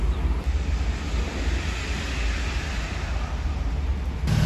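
Outdoor vehicle rumble with wind on the microphone: a steady low drone of engines and traffic. About four and a half seconds in, it changes abruptly to a louder, deeper engine hum, as of a bus close by.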